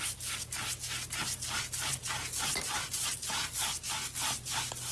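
Wide flat watercolour wash brush stroking back and forth across wet paper: a soft, rhythmic brushing rasp about four strokes a second, with one sharper tap about two and a half seconds in.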